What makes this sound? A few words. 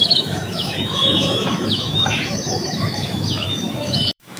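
bird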